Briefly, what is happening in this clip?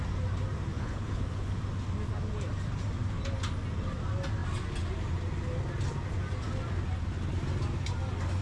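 Busy street-market ambience: a steady low rumble of road traffic under indistinct background chatter, with scattered sharp clicks.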